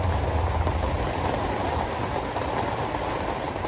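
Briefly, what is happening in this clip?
Steady road and tyre noise of a car driving on a wet road, heard from inside the cabin.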